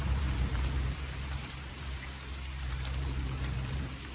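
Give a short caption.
Steady rain falling.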